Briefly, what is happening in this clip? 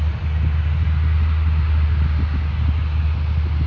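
Aircraft engine noise from a plane taking off or landing: a steady roar throughout.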